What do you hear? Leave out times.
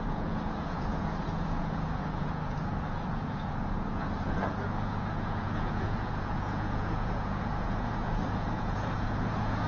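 Inside a marshrutka minibus on the move: a steady low engine hum over road and tyre noise, the engine note shifting slightly a couple of times.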